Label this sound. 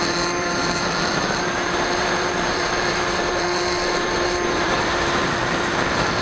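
RC plane motor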